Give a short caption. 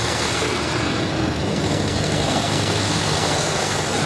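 Old tractor engines running steadily as a procession of vintage tractors drives past one after another.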